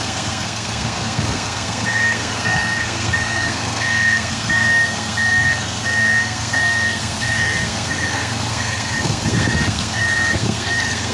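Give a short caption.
Heavy-equipment backup alarm sounding steady, evenly spaced high beeps over a running diesel engine, with a few metallic clanks.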